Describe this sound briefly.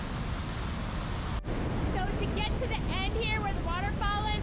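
Whitewater of Tokumm Creek rushing through a narrow limestone canyon.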